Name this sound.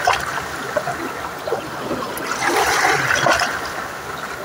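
sea waves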